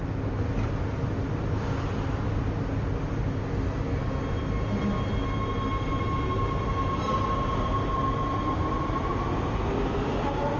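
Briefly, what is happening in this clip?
Heavy-rail subway train at the platform, running with a steady rumble.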